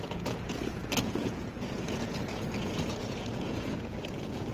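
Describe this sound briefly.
City street ambience: a steady hum of traffic.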